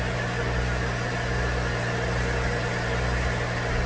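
Steady low electrical hum from a mains-powered motor or appliance, a few even low tones over a faint hiss, unchanging throughout.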